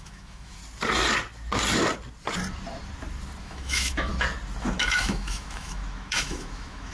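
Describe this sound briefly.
A mason's trowel spreading and smoothing wet latex-modified cement mortar over a patch of floor, in scattered scraping strokes.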